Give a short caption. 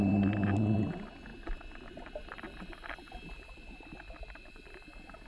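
Underwater sound picked up by a GoPro in its waterproof housing.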